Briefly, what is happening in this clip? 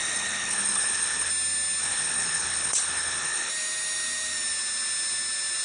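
3Doodler 3D pen's motor whining steadily as it feeds plastic filament, in two long runs.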